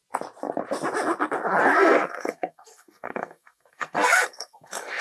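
Zip of a soft padded pistol carry case being pulled shut, a rasping run of zipper teeth in two pulls: a long one in the first half and a shorter, rising one about four seconds in.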